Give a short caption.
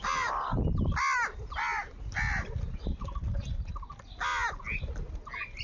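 A flock of house crows cawing, many harsh calls overlapping and following one another without a break.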